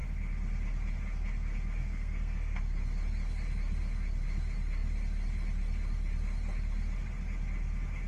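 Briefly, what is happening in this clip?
Chevrolet CUCV M1008's 6.2-litre V8 diesel engine idling steadily, heard from inside the cab.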